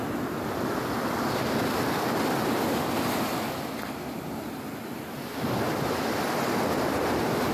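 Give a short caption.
Small sea waves breaking and washing up a beach.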